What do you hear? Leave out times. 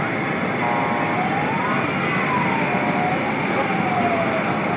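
Steady city traffic noise with an emergency-vehicle siren wailing through it.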